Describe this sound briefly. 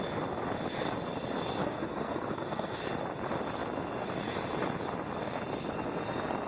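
Twin General Electric F404 turbofan engines of F/A-18C Hornet fighter jets running at taxi power: a loud, steady jet noise with a high whine.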